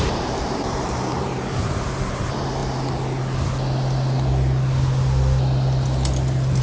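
Low, steady ambient drone: a rumbling hiss with a deep hum that settles in a few seconds in and grows heavier after about four seconds. A few faint clicks come near the end.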